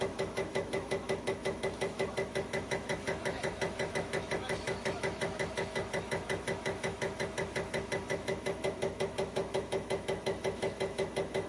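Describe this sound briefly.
CAT 387-9433 HEUI injector firing on a CAT900 test bench during a test run.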